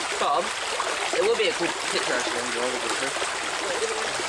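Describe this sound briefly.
Small woodland stream running steadily around fallen logs and branches, a constant trickling rush.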